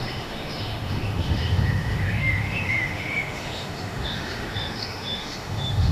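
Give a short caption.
Several songbirds chirping and singing in spring woodland.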